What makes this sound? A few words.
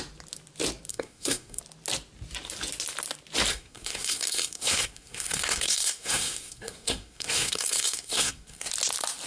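slime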